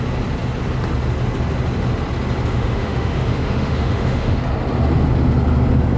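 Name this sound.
bus engine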